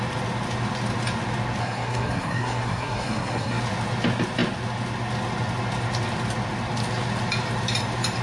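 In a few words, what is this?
appliance hum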